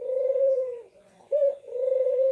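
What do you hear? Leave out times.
White domestic ringneck (Barbary) dove, a puter, bow-cooing over and over.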